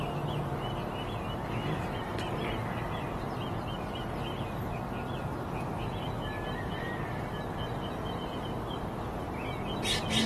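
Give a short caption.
Small birds chirping and singing at a distance over a steady outdoor background hum.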